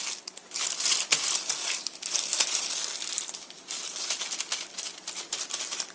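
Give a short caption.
Clear disposable plastic glove crinkling and rustling in irregular crackles as the gloved hand presses and rubs black pepper into raw boneless chicken thigh fillets.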